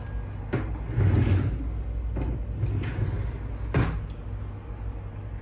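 Kitchen clatter: a few sharp knocks and clunks, the loudest about three and a half seconds in, over a steady low hum.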